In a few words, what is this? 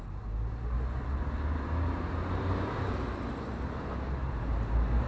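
traffic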